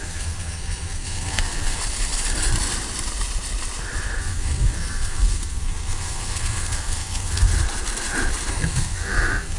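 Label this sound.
footsteps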